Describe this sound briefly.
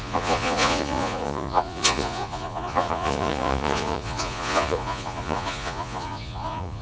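Cuban-breed chickens clucking and calling.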